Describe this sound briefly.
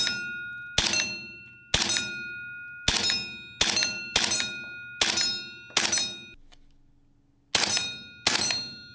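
Lambda Defence GHM9-G gas blowback airsoft SMG firing.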